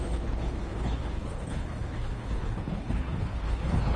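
Steady road-vehicle noise with a strong low rumble, like traffic or a car driving.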